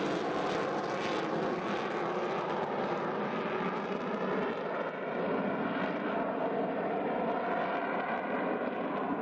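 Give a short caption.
Handley Page Victor K.2 tanker's four Rolls-Royce Conway jet engines running steadily as the aircraft climbs away, with wavering tones that slowly slide downward and a hissing top end that fades as it recedes.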